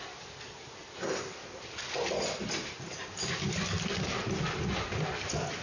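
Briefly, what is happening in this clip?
A corgi puppy and a Bengal cat scampering and scrabbling across a hardwood floor and loose rugs.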